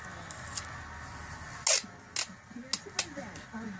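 Four sharp clicks in the second half, the first the loudest, from handling scissors and a roll of tape while cutting a strip of tape.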